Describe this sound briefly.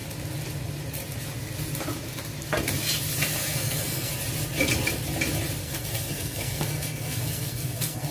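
Steady hiss over a low hum, with scattered light clicks and taps of handling.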